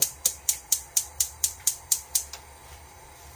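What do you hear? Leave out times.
Wooden spatula and metal spoon knocking and scraping against a nonstick frying pan as rice is broken up and stir-fried, giving irregular sharp clicks.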